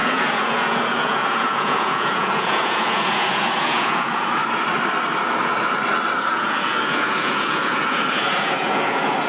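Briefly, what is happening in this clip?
Handheld propane torch burning steadily against green chiles in a wire roasting drum, a continuous loud rushing noise with a slowly wavering pitch.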